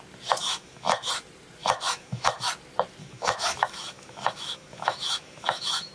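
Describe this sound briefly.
Kitchen knife slicing a long red pepper into rings on a wooden cutting board.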